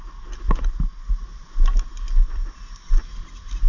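Handling noise on a waterproof camera carried by someone walking: irregular low thumps and rubbing, with a sharp click about three-quarters of a second in and lighter clicks later, under a faint steady tone.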